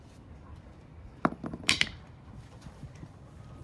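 Claw hammer knocking twice: two short, sharp clacks about half a second apart, over a low wind rumble.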